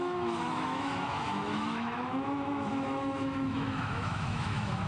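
Several drift cars running at high revs in a tandem slide, their engine notes overlapping and wavering up and down as the throttle is worked, over tyre squeal and skidding.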